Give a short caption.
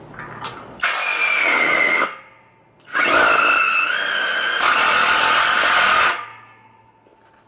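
Cordless power driver sinking self-drilling screws into the steel square-tube frame: three runs of motor whine and screw grinding into metal.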